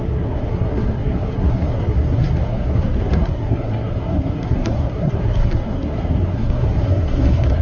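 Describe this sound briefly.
Isuzu Erga CNG city bus heard from inside the cabin.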